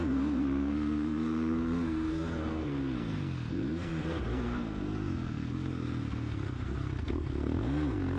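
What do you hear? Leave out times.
KTM 450 dirt bike's four-stroke single-cylinder engine being ridden hard, its pitch rising and falling over and over as the throttle opens and closes and the gears change.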